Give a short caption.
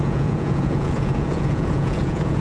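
Semi truck's diesel engine droning steadily at highway cruising speed, heard from inside the cab with road noise.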